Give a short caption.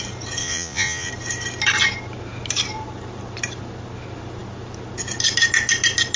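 A liquid batter of milk, beaten eggs and cream being stirred in a bowl, a utensil clinking against the bowl.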